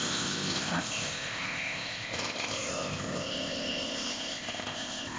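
Several youth motocross bikes' engines buzzing and revving around a dirt track, their pitch rising and falling with the throttle. A short thump about a second in.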